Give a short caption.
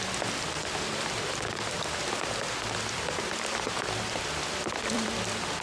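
Rain falling on forest leaves.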